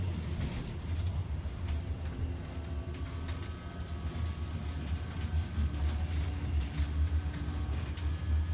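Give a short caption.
Ride noise inside a Class 399 Citylink tram-train in motion: a steady low rumble of wheels on rail, with the electric drive's whine sliding slowly up and down in pitch and scattered sharp clicks from the track.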